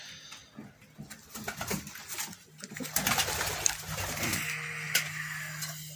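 Pigeons cooing, mixed with scuffing and rustling that is loudest in the middle, and a steady low hum through the second half.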